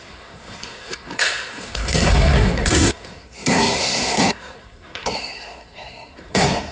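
Handling on a stainless-steel counter as fried mac and cheese pieces are set out on a tray: a few sharp knocks and clatters of metal, with stretches of scraping and rustling in between.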